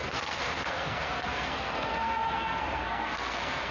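Ice hockey game play: sharp clacks and knocks of sticks, puck and boards over a steady rink hum, with a faint held call in the middle.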